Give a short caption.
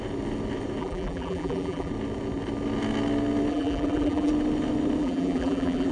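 BMW E21 race car's 2.7-litre naturally aspirated M20 straight-six, heard from inside the cabin, running hard on track.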